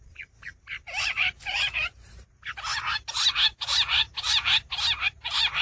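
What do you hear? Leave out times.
Quail calling.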